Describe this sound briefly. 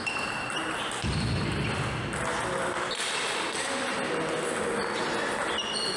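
Table tennis rally: the ball clicking and pinging off the bats and the table in an irregular back-and-forth of short, sharp hits.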